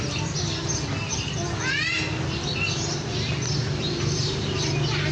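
Small birds chirping, many short high calls, with one louder rising call about one and a half seconds in, over a steady low hum.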